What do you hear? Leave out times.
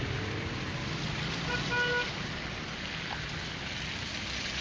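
Road traffic on a wet street.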